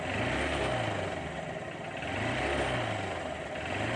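Honda Shine's 125 cc single-cylinder four-stroke engine running at idle, its pitch rising and falling twice with light throttle blips about two seconds apart, then settling back to a steady idle.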